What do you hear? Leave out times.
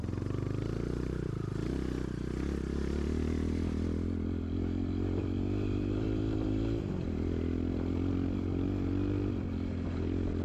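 Kawasaki KLX 140G trail bike's single-cylinder four-stroke engine running under riding load, its pitch rising and falling as it revs and shifts.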